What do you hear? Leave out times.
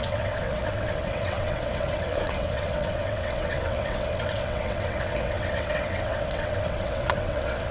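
Thin stream of freshly distilled alcohol trickling from a still's output tube into a hydrometer test cylinder, over a steady low hum from the running still.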